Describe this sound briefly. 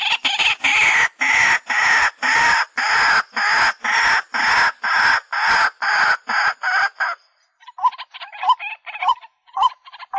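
White-breasted waterhen calling.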